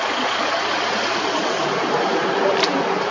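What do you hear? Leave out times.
Steady outdoor background noise with indistinct voices and a traffic-like rumble. No monkey call stands out.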